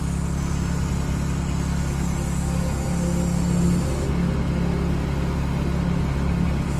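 Sportsman 1000-watt portable generator's small petrol engine running steadily at a constant speed.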